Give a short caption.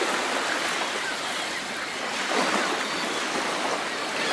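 Surf breaking on a beach.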